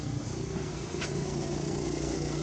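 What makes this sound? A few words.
engine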